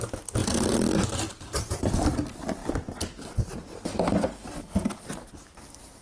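A box cutter slitting the packing tape on a cardboard box, loudest as a long tearing rip about a second in. It is followed by clicks and rustling as the cardboard flaps are pulled open and the contents are lifted out.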